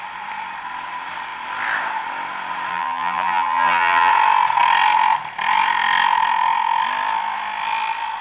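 Dirt bike engine approaching through the trees, rising and falling in pitch with the throttle. It passes close and loudest about three and a half to four and a half seconds in, then carries on more quietly as the bike climbs away, over a steady high hum.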